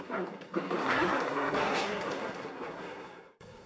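Metal rolling shop shutter rattling as it is pulled down, then cut off abruptly about three and a half seconds in.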